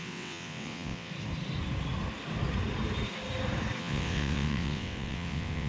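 Low rumble of road traffic on a bridge, with wind buffeting the microphone, swelling through the middle.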